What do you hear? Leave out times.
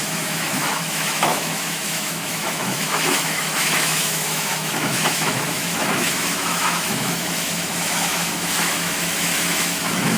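A fire engine's diesel engine and pump running steadily at pump speed, a constant drone, under the hiss of a fire hose stream spraying water onto a smoking car.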